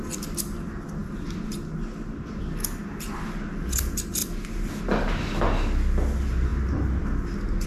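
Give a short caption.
Grooming scissors snipping the hair around a dog's paw pads, in quick runs of small sharp clicks.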